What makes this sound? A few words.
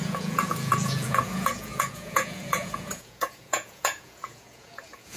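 utensil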